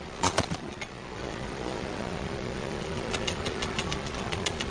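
A few sharp metallic clinks just under a second in, then a steady mechanical hum, like a machine or engine running. From about three seconds in, a fast light ticking joins it at about six ticks a second.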